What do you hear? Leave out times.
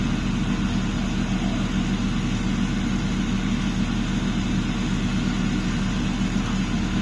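Steady low mechanical hum throughout.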